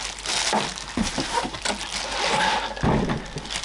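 Plastic wrapping and styrofoam packing being handled and pulled out of a cardboard box: irregular rustling and crinkling, with two sharper knocks, about a second in and near the end.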